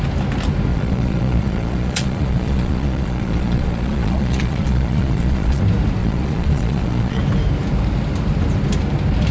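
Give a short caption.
Airliner cabin noise while taxiing: a steady low rumble from the engines and the rolling aircraft.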